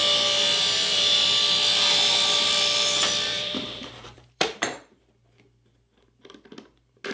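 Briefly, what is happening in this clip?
Table saw running and ripping a taper along a wooden board pushed through on a taper jig.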